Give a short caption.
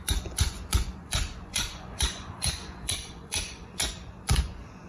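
Hammer driving steel spikes through plastic paver snap edge into the ground.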